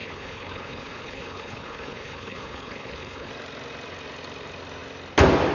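2018 Jaguar F-Pace's 2.0-litre turbocharged four-cylinder engine idling steadily and smoothly with the hood open, then the hood slammed shut about five seconds in with one loud thump.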